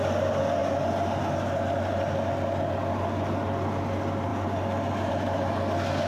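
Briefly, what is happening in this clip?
Belt-driven wheat thresher running steadily, a loud, even mechanical drone with a constant hum, loud enough to drown out a voice, while threshed grain pours from its outlet chute.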